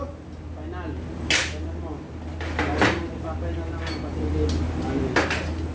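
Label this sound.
impact wrench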